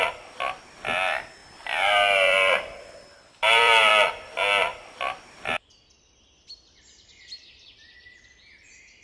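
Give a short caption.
Red deer stag roaring in the rut: a long drawn-out roar.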